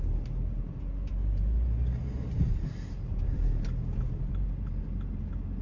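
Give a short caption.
Vehicle driving through town, heard from inside the cab.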